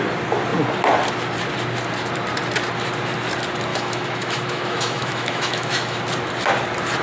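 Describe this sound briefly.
Gloved hand scooping wet cement-and-aggregate rock mix.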